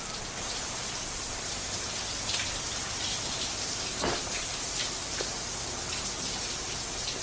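Steady hiss of running water, with a few faint ticks and a sharper knock about four seconds in.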